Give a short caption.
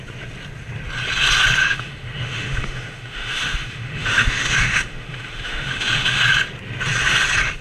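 Skis turning down a groomed snow trail.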